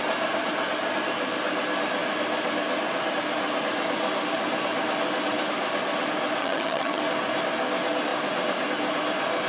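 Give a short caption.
Vacuum pumps of an aluminium vacuum metallizing plant running: a steady mechanical drone with several fixed tones in it, including a thin high whine.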